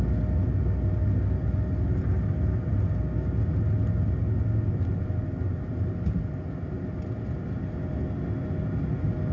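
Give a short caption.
Airliner jet engines at takeoff thrust heard from inside the cabin, a steady loud rumble with a steady engine whine, with the landing gear rumbling over the runway.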